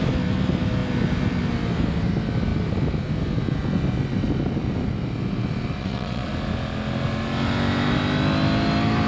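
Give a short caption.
2021 KTM 890 Adventure's parallel-twin engine under way.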